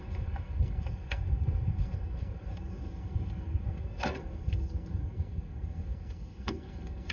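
Sharp clicks and knocks of hands handling the fuel filter and its fittings on a backhoe loader's engine, with one louder click about four seconds in, over a steady low rumble.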